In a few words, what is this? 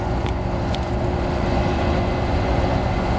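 combine harvester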